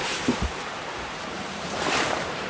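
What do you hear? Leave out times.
Rustling of a padded jacket and bedding with a few knocks as a person shifts about in a cramped boat cabin, over a steady hiss. The rustling comes in several swishes.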